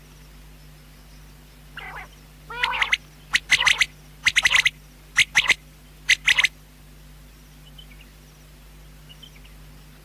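Quail calling: a couple of softer, rougher notes about two seconds in, then loud, sharp notes in quick runs of two or three, stopping a little before seven seconds. A steady low hum runs underneath.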